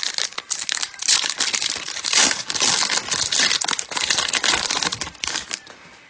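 A foil hockey card pack wrapper being torn open and crinkled by hand: a run of crackles and sharp rips that dies away near the end.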